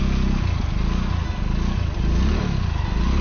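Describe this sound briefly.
Motorcycle engine running, its pitch rising and falling several times as the throttle changes.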